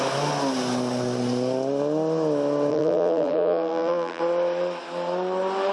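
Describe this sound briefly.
Citroen C2 rally car engine revving hard through the gears, its pitch climbing and dropping with each gear change and lift.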